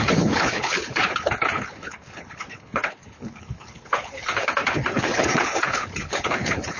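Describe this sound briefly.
Truck engine running under way, with constant rattling and clatter from the open cargo bed and its load as it bounces along a rough downhill road.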